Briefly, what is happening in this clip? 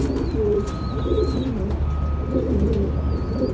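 Domestic pigeons cooing continuously.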